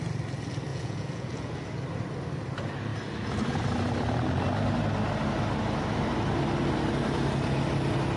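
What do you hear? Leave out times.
Road traffic.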